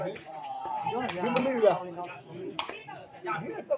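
A sepak takraw ball being kicked back and forth in a rally: several sharp smacks a second or so apart. Spectators talk throughout.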